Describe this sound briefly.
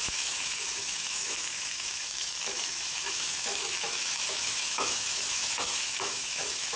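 Cut okra (ladies' finger) sizzling in hot oil in a kadai while a spatula stirs it, scraping and knocking against the pan. A steady sizzle with scattered short scrapes.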